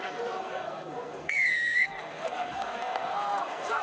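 A rugby referee's whistle: one steady shrill blast, about half a second long and one and a half seconds in, blown to stop play for a penalty against a player for going off his feet at the ruck.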